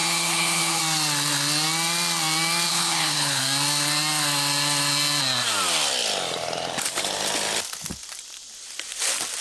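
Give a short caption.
Stihl MS271 Farm Boss two-stroke chainsaw running at full throttle through an oak log, its pitch dipping a few times as it bogs in the cut.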